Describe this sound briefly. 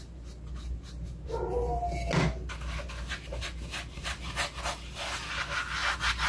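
Rapid dry scrubbing of a bristle brush and hands over a plastic pumpkin coated in gritty paint and baking soda, rubbing the powder into its surface.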